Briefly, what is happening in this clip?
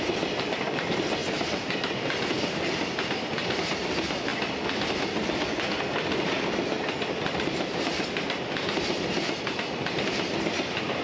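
Freight train of container flatcars passing close by, wheels clattering over the rail joints.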